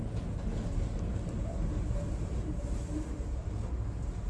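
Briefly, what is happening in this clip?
Chicago 'L' Brown Line rapid-transit railcar running along the tracks, heard from inside the car: a steady low rumble of wheels on rail.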